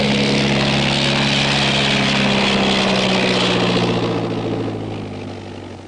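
Propeller aeroplane engine running steadily, then dropping a little in pitch and fading over the last couple of seconds as the aircraft draws away.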